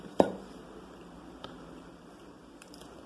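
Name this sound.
rolling pin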